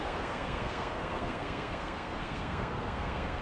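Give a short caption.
Sea waves breaking and washing over rocks along a rocky shoreline, with wind rumbling on the microphone.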